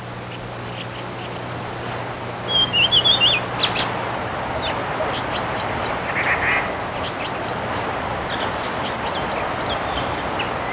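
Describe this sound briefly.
Birds calling in scattered short notes, with a few warbling calls later on, over a steady hiss.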